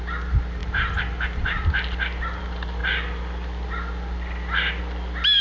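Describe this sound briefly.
Wild birds calling outdoors in winter: a scatter of short chips and calls.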